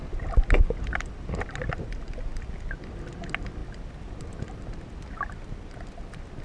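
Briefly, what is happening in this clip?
Underwater sound picked up by a submerged camera in the shallow sea.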